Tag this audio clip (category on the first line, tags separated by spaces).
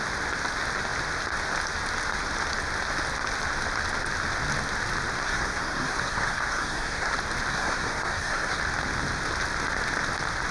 Soundscapes > Nature
field-recording raspberry-pi sound-installation Dendrophone weather-data data-to-sound artistic-intervention phenological-recording natural-soundscape modified-soundscape alice-holt-forest nature soundscape